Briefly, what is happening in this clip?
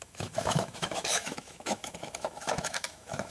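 Cardboard sunglasses packaging and paper inserts being handled: an irregular run of rustling, sliding and crinkling, with light taps as pieces are set down.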